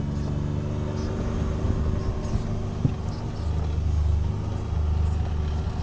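John Deere Gator XUV 825i's three-cylinder gasoline engine running steadily as the utility vehicle drives along, a low, even drone.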